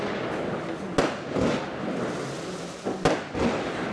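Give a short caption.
Ardi Mad Fire Box, a 100-shot 30 mm firework cake, firing.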